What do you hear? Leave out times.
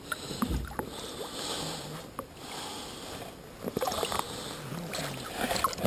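Lake water sloshing and lapping around a hand and a northern pike held at the boat's side.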